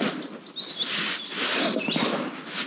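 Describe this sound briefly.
Rustling of sleeping bag and tent fabric and a hand rubbing a dog's fur, in a series of soft scuffs, with a few faint high chirps in between.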